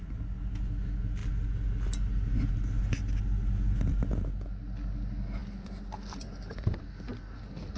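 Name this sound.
car engine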